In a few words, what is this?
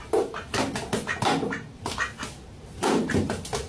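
duck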